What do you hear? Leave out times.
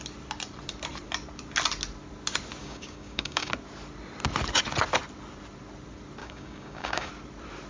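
Paperboard sandwich boxes and paper food packaging being handled and torn open: irregular crinkling, tearing and small clicks in short bursts.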